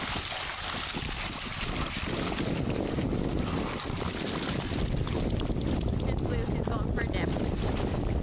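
Wind buffeting the microphone, with water splashing as dogs run through shallow seawater; the splashing gets busier and louder about halfway through.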